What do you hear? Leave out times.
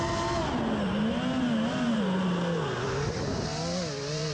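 FPV freestyle quadcopter's motors and propellers whining.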